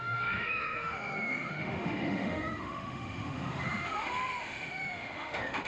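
Riders screaming together as a water-ride car plunges down a drop into a pool, with a rush of splashing water about two seconds in and more screams after it.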